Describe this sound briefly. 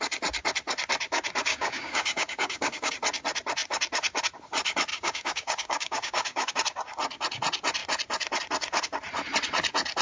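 Scratching off the silver coating of a National Lottery scratchcard.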